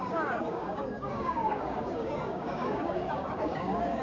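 Background chatter: several people's voices talking at once over a steady murmur.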